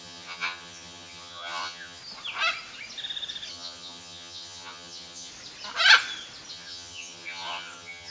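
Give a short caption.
Red-and-green macaw squawks at irregular intervals.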